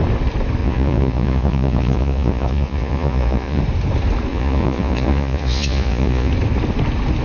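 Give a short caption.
Wind rushing over the microphone of a camera on a mountain biker riding fast down a trail, mixed with the bike's tyres rolling and rattling over the dirt; steady and loud throughout, with a few brief knocks.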